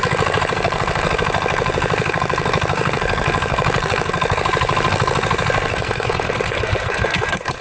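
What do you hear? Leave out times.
Yanmar 12 HP single-cylinder diesel engine running steadily on test after an oil change, a fast, even beat of firing pulses.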